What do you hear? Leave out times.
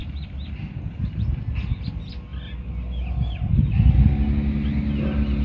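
Small birds chirping in short, high notes over a steady low rumble.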